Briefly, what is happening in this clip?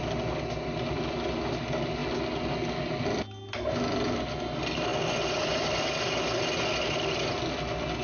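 WEN 4208 benchtop drill press running steadily as the bit is fed into the steel base of a lower ball joint, widening a pilot hole.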